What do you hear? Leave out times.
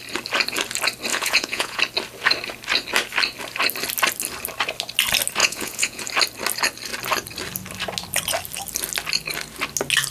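Close-miked eating sounds: steady chewing full of small wet mouth clicks and crunchy bites.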